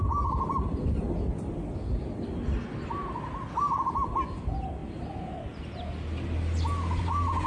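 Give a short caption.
Zebra dove cooing.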